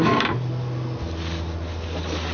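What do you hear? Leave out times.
Gear being shifted and rummaged through inside a sailboat's cockpit locker.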